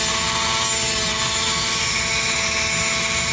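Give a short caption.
Handheld rotary tool with a small cutting disc running with a steady whine that wavers in pitch as it loads, trimming wooden dowel plugs in the guitar's bridge-post holes, with repeated short bursts of grinding hiss as the disc bites the wood.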